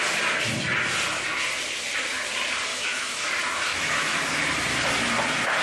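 A steady hissing noise with no clear rhythm or pitch.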